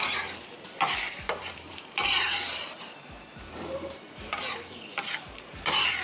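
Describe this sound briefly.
Blended onion and garlic frying in oil and butter on a tawa, stirred and scraped with a utensil.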